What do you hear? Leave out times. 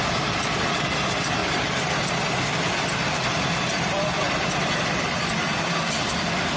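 JD100 egg roll production line running: a steady, even machine hum with occasional faint ticks.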